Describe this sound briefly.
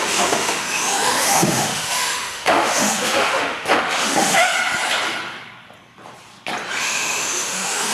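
Radio-controlled monster trucks running on a concrete floor: electric motors and gears whining as they rev up and down, with tyre hiss. A few sharp knocks come from the trucks hitting ramps or the floor.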